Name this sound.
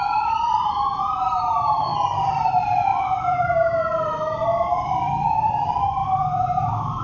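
siren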